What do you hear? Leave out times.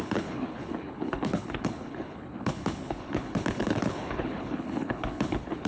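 Aerial fireworks bursting overhead: dozens of sharp bangs in quick, uneven succession, some overlapping.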